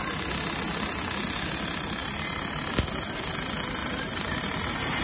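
MIG welding arc from an automatic double-torch welder on thin 0.8 mm stainless steel, a steady hiss and crackle that cuts off suddenly at the end as the weld finishes.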